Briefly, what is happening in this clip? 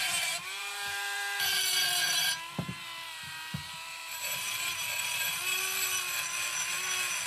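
Dremel-type rotary tool grinding rust off the pad seats of a rusty brake caliper bracket: a steady high motor whine over a gritty scraping that dips and recovers as the bit bears on the metal.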